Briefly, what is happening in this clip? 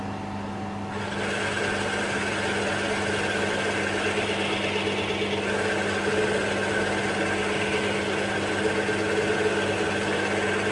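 Milling machine spindle running a boring bar, taking a light finishing cut in a cast-iron bore.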